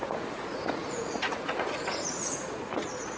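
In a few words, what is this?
footsteps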